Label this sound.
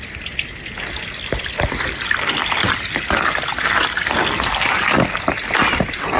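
footsteps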